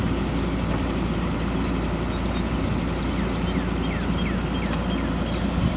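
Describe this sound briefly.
Mercedes SL65 AMG's twin-turbo V12 running at idle.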